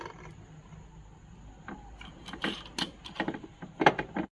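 Scattered light clicks and knocks of glassware being handled and set down on a dinner table, coming more often in the second half and cutting off suddenly near the end.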